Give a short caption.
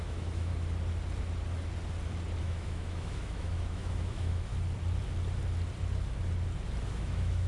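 Sea Ray Sundancer cruiser under way: a steady low drone of its Mercruiser 7.4 L inboard engine mixed with wind on the microphone, over the hiss of water rushing past the hull.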